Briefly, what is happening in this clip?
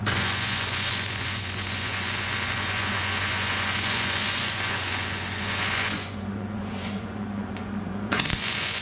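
Electric arc welder welding a thick steel chain-link ring onto thin steel tubing.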